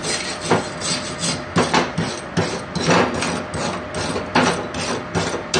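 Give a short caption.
A wire brush is scrubbed in quick, irregular strokes over a freshly welded aluminium plate, clearing slag from the gasless flux-core MIG weld.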